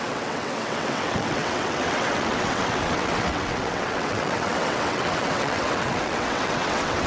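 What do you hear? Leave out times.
Small ocean waves breaking and washing up the beach, a steady rushing surf noise.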